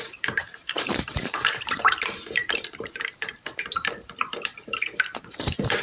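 A spoon stirring liquid in a plastic container, with irregular wet sloshes and light clicks and scrapes against the sides.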